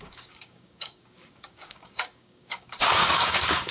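A LEGO Saturn V rocket model thrown into a LEGO Hogwarts castle: about three seconds in, a sudden loud crash of plastic bricks clattering, dying away in under a second.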